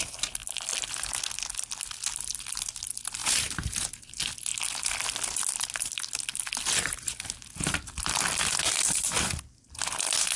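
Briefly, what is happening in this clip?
Purple slime packed with clear plastic fishbowl beads being squeezed and kneaded by hand: crunching, crackling bursts, one with each squeeze, with short pauses between.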